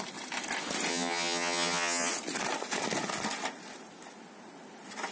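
Close rustling and crackling handling noise, with quick small clicks, around a wire-mesh bird trap cage; it is loudest about one and a half seconds in and dies down for the last two seconds.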